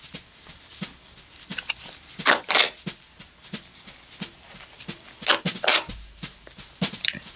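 Glued leather and cotton layers of a wallet being torn apart by hand: two pairs of short tearing sounds, about two and a half seconds in and again about five and a half seconds in, with small rustles and clicks between.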